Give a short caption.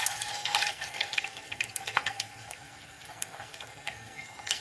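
Hot oil sizzling and crackling in a frying pan as whole peeled boiled eggs fry, with sharp clicks and pops now and then.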